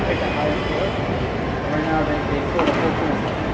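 Indistinct voices of people talking, over a steady hum of hall background noise.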